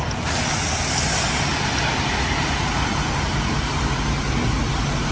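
Engine of a full-size passenger van running as it rolls slowly out through a gate and past close by, a steady low rumble growing a little louder as it nears.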